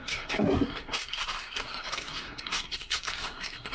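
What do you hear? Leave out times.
Small metal parts and tools clinking, clicking and rattling on a workbench as hands search out and handle wire piston circlips.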